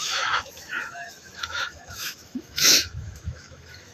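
An animal calling in about five short, sharp sounds spread over a few seconds. The loudest comes about three seconds in.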